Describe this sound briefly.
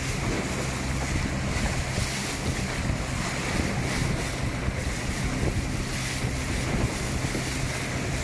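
Wind buffeting the microphone and rushing wake water of a small boat running fast under its electric outboard on choppy sea, with a steady low hum underneath.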